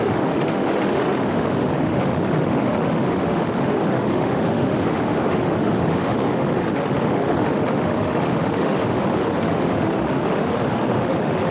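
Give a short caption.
Electric multiple unit local train running at speed, heard from an open window: a loud, steady rush of wheels on the rails mixed with wind buffeting the microphone.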